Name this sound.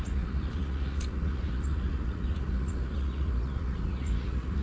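ambient noise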